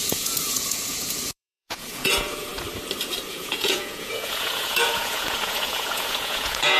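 Metal spatula clanking against a steel lid and an iron wok, four clanks spaced about a second or two apart, as the lid comes off and the curry is stirred. Underneath runs a steady hiss from the simmering curry and the wood fire.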